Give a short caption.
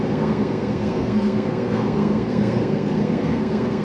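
Steady mechanical hum with a constant low drone, like a fan or air-conditioning unit running, unchanged throughout.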